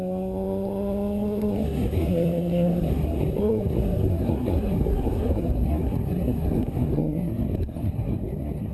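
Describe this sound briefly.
Porsche Cayman's flat-six through a GMG World Challenge cat-back sport exhaust, accelerating.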